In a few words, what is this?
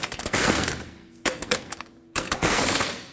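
impact wrench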